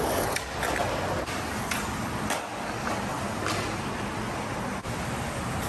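Skateboard wheels rolling on concrete, with a handful of sharp clacks of the board striking the ground, two of them close together about five and a half seconds in. A steady hum of road traffic runs underneath.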